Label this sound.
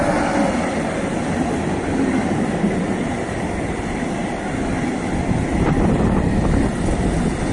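freight train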